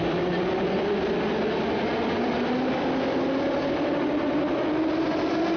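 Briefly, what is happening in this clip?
Electric metro train pulling out of the station, its traction motors giving a whine that rises steadily in pitch as it gathers speed, over loud steady running and rail noise.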